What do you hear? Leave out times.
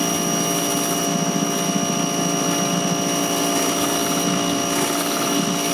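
Parkside PHD 170 C2 2400 W electric pressure washer running steadily under load, with the rotary surface cleaner spraying water onto a deck.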